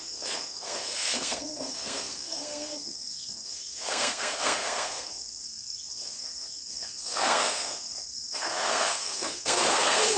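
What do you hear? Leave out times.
Paddy rice grains pouring out of a sack and being swept by hand across a plastic tarp, with repeated rustling and crinkling of the tarp.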